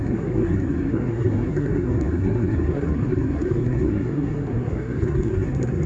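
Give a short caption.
Steady road and engine noise inside a car's cabin while driving along a highway at speed, a constant low drone.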